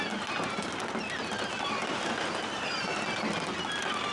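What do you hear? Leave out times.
A large flock of gulls calling all at once, many short overlapping cries, as the birds are stirred up and take to the air at the arrival of food.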